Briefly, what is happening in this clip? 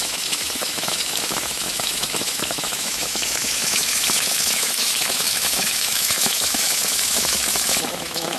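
Steady rain falling.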